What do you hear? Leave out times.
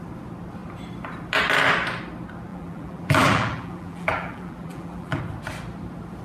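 Metal cork borers knocking and clinking: a handful of short, sharp, slightly ringing strikes as the borers are pressed through a potato onto the cutting tile and handled.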